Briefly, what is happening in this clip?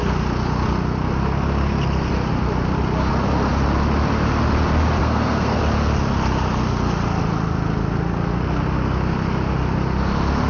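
Go-kart engine running under throttle through a lap of an indoor track, heard close up from the kart itself. Its pitch rises and falls gently as the kart goes through the corners.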